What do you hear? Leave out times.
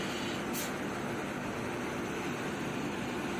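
WAP-7 electric locomotive powering up with its pantograph raised: its cooling blowers start abruptly and run loud and steady.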